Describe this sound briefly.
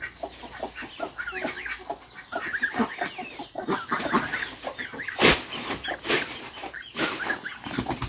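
Chickens clucking.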